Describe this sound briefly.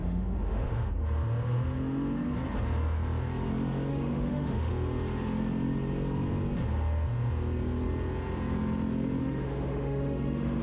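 Peugeot 208 Rally4's turbocharged 1.2-litre three-cylinder engine heard loud from inside the cabin, its pitch climbing and dropping back several times as it shifts up.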